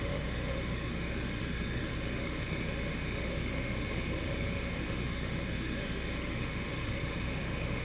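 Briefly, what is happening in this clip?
Turner T40 light aircraft's piston engine and propeller droning steadily in cruise flight, heard from inside the cockpit.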